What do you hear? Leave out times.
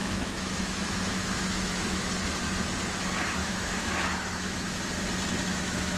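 Bus engine and road noise heard from inside the cabin while driving: a steady drone with a constant low engine hum.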